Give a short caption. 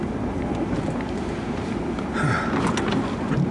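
A car driving at steady speed, with engine and road noise.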